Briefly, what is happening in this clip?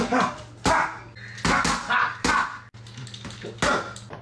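Boxing gloves smacking into focus mitts during pad work: about half a dozen sharp slaps at uneven spacing, with short vocal sounds between some of the punches.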